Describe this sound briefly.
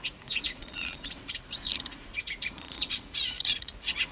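Small birds chirping and trilling: a string of short high calls and quick rattling trills.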